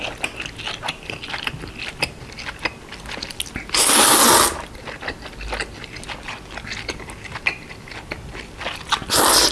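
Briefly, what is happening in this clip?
Close-miked slurping and chewing of chewy jjolmyeon noodles in broth.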